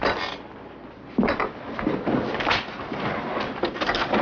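A few scattered knocks and thumps, then a door handle being worked as the door is opened near the end.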